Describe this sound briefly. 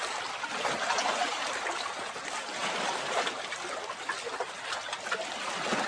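Soft running water.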